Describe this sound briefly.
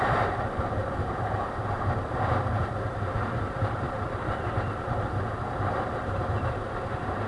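Motorcycle engine heard from a helmet chin-mounted camera, with wind rushing over the microphone as the bike picks up speed.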